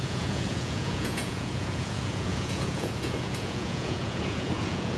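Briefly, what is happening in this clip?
Freight train of covered hopper cars rolling past close by, steel wheels clacking over the rail joints and rumbling along the track.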